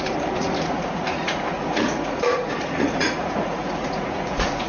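Kitchen clatter: a few sharp knocks and clinks of dishes and utensils from about two seconds in, over a steady machine hum.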